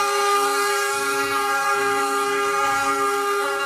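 Diesel locomotive's air horn giving one long, steady, loud blast as the train pulls away from the station.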